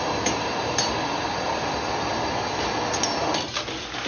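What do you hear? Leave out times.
Metal ladle clinking and scraping against a steel wok as shellfish are stirred in boiling water over a gas burner, over a steady rushing noise.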